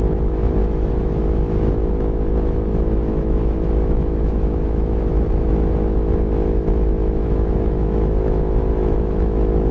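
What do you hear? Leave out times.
CFMoto 400NK's parallel-twin engine running steadily at cruising speed, with wind rushing over the microphone.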